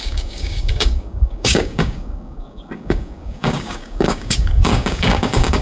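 A series of irregular sharp knocks and clicks, more frequent in the second half, over a low rumble.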